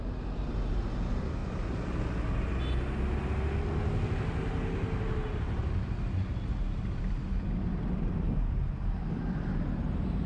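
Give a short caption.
Road noise of a car driving through city traffic.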